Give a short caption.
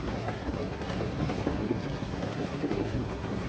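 A freight train's cars rolling past, their steel wheels clicking and rumbling over the rail joints.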